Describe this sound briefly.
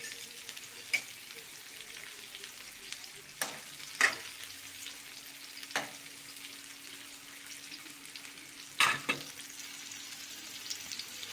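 Chopped onion, garlic and tomato sizzling in hot oil in a metal wok, sautéing toward golden brown.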